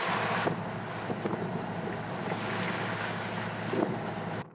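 Wind buffeting the microphone and water rushing and splashing along the hull of a wooden sailboat beating into wind and swell, with a steady low hum underneath. It cuts off abruptly near the end.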